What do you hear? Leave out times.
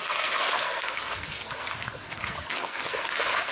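Feet wading through shallow, muddy paddy water, with irregular sloshing and small splashes as they step and squelch in the mud.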